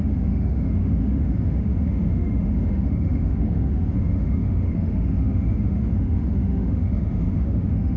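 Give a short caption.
Cabin noise of a Boeing 737-800 taxiing, heard from a seat over the wing: its CFM56-7B turbofan engines running steadily at low thrust under a deep rumble, with a faint steady whine above.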